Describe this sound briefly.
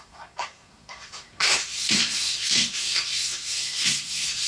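A cloth rag wiping the slats of horizontal window blinds.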